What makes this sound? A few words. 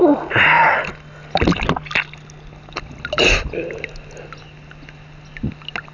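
water splash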